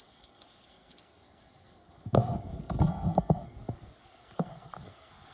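Handling noise on a smartphone microphone as the phone with its clip-on telephoto lens is moved: a loud burst of low rumbling knocks and rubbing begins about two seconds in and lasts a second and a half, followed by a few sharper clicks.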